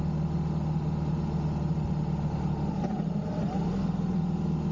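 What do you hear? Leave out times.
Motorcycle engine running steadily while riding along the road.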